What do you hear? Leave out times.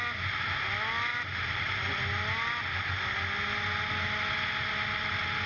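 Arctic Cat ZR 900 snowmobile's two-stroke engine running hard at high revs while the sled skips across open water, its pitch dipping and climbing again several times, over a steady rush of wind and water noise.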